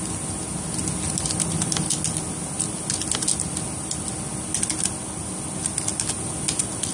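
Typing on a computer keyboard: irregular clusters of faint key clicks as shell commands are entered, over a low steady room hum.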